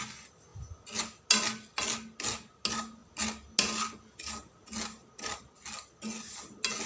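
A wooden spoon scraping and stirring dry semolina and sesame seeds across the bottom of a pan as they roast, in regular rasping strokes about two a second. The semolina is nearly roasted, just turning light brown.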